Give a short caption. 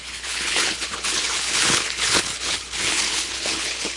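Plastic bubble wrap crinkling as hands pull and peel it apart from around a boxed figure, with many sharp little clicks.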